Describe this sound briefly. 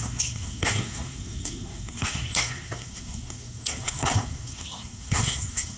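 Scattered sharp slaps and knocks of a volleyball being handled and hit on a hard outdoor court, about ten of them at uneven intervals, with faint voices of players.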